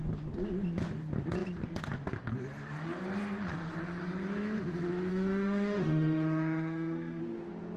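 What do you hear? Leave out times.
Rally car engines, among them a Peugeot 208 Rally4, revving hard as the cars pass at speed. The pitch climbs and drops over and over as they shift up and down through the gears.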